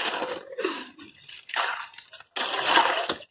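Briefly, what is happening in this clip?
A small hammer strikes stones in sharp, irregular taps as the stone is chipped.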